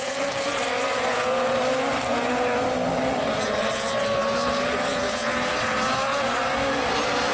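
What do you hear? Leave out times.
A pack of Super 1600 rallycross cars racing, with their 1.6-litre four-cylinder engines revving hard together. Several engine pitches at once rise and fall as the cars accelerate and lift through the corners.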